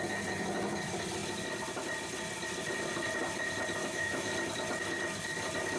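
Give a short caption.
Blackfriars plastic granulator running, its rotor chopping plastic ticket strip into granules: a dense, steady mechanical rattle with a steady high whine.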